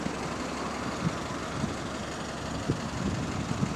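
A London single-deck bus's engine idling at a stop, a steady mechanical run under wet street noise, with a few faint short knocks in the second half.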